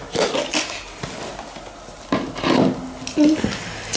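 A hard plastic Mini Brands capsule ball being handled and turned in the hands, giving a few scattered plastic clicks and knocks, the loudest about two and a half seconds in.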